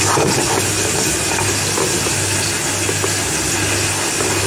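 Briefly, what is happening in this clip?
Metal spoon scraping and clinking against a small saucepan as fried lardons are scooped out and dropped onto soup.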